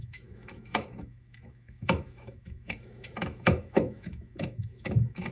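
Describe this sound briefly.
Adjustable (crescent) wrench clicking against a corroded toilet closet-bolt nut as it is worked loose.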